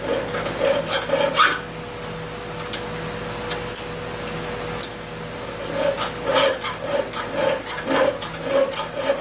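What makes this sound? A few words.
file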